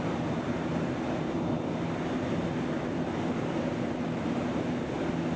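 Large industrial mixing vat running: a steady machine hum under the continuous churning wash of liquid being stirred inside it.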